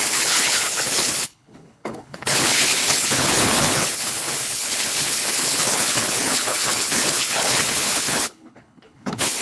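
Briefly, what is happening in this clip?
Compressed-air siphon spray gun hissing as it blasts a mist of cleaning fluid onto a transmission oil pan. It comes in three blasts.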